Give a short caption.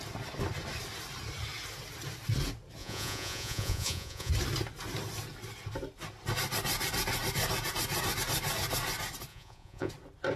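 Rubber-gloved hands scrubbing and scrunching the nylon shell of a puffer jacket being hand-washed in detergent in a sink.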